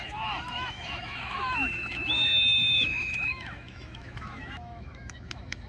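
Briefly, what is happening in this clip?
Spectators and players shouting during a football play.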